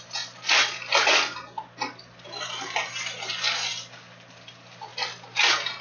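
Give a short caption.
Glossy trading cards being handled.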